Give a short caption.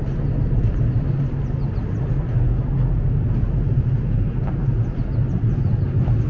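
A motor vehicle's engine running close by.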